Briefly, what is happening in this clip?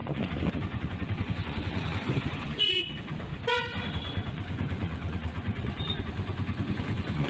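Auto-rickshaw's small engine running steadily as it drives through traffic, heard from inside the open cabin.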